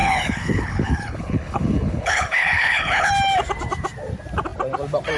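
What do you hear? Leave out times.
Gamefowl roosters crowing.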